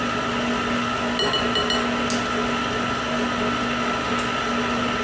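Small measuring spoon clinking a few times against the rim of a baking powder container, in a quick cluster of ringing taps about one and a half seconds in, with one more tap just after. A steady hum runs underneath.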